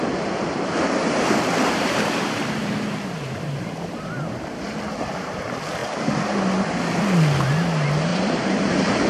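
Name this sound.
waves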